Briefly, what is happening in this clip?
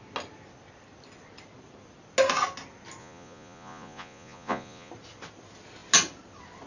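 Metal spoon scraping and clinking against a black karahi as cooked beef bhuna is spooned out into a serving dish. Irregular knocks and short scrapes.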